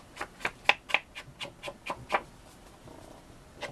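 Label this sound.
ink blending tool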